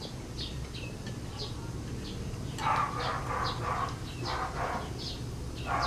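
A bird chirping repeatedly in the background, short high chirps about twice a second, over a steady low hum. Louder stretches of mid-pitched sound come in from about halfway through.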